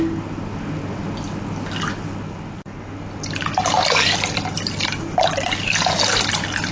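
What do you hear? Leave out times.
A metal ladle skimming chicken fat off soup in a stockpot: sharp clinks of the ladle against the pot, with liquid dripping and pouring from the ladle into a bowl.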